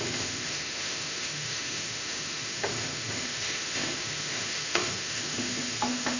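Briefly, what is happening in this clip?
Grated carrot sizzling in ghee in a frying pan, with a spatula stirring it and scraping the pan. A few sharp clicks of the spatula on the pan stand out.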